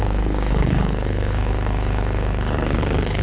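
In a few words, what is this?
hum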